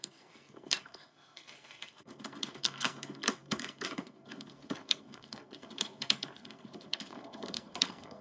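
Irregular light clicks and taps of small screws and fittings being handled and pressed into the edges of a laminated flat-pack cabinet panel during assembly.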